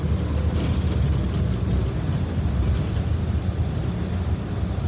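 Transit bus heard from inside its cabin while driving: engine and road noise as a steady low rumble.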